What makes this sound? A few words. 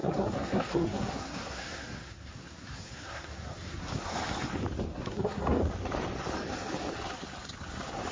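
wind noise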